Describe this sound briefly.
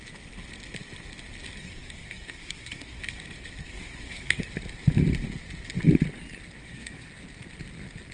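Underwater ambience.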